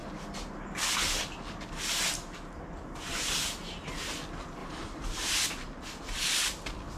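Broom sweeping across bitumen roll roofing in short scraping strokes, about one a second.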